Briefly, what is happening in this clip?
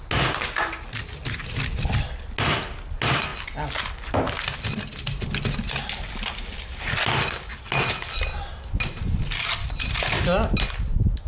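A club hammer drives a steel chisel into old mortared brickwork, cutting out the bricks at the foot of a wall. The blows come irregularly, with brick and mortar breaking away and rubble clinking.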